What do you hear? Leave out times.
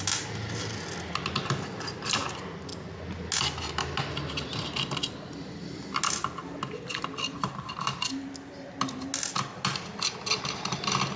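Screwdriver clicking and scraping on the screws and backplate of an EVGA RTX 3070 Ti XC3 graphics card as the backplate screws are undone, along with small taps of hands and tools handling the card. The clicks come in irregular clusters with short gaps between them.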